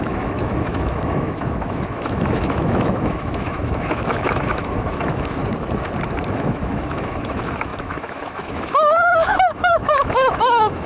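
Wind rushing over the microphone, with rumble and scattered rattles as a Giant Talon 3 hardtail mountain bike rides a dirt trail. About eight and a half seconds in come several short, loud calls that rise and fall in pitch.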